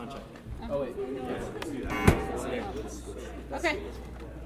University of Colorado Boulder, UMC Glennmiller Ballroom - VSA Tet Show Rehearsal